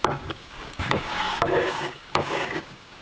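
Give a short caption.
Large knife chopping, cracking and scraping chunks of chaga fungus on a wooden cutting board: an irregular run of sharp knocks and cracks with scrapes in between.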